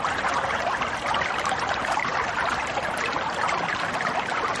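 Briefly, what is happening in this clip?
Running stream water trickling and babbling steadily, full of small splashing ticks.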